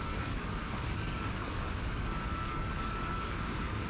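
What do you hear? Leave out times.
Wind rumbling on the microphone over a steady outdoor rush of noise, with a faint steady high tone running through it.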